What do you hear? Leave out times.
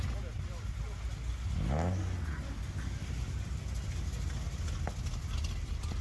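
Classic car engines rumbling amid crowd voices.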